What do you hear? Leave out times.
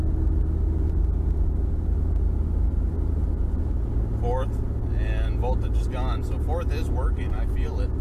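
Inside the cab of a 1991 Ford Explorer under way: a steady heavy rumble from the engine and road.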